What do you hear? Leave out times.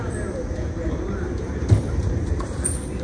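Wrestling shoes scuffing and squeaking on the mat as two wrestlers hand-fight on their feet.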